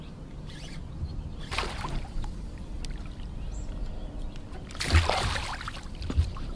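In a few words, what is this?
water splashing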